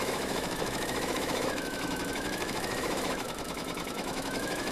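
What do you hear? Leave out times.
Embroidery machine stitching free-standing lace.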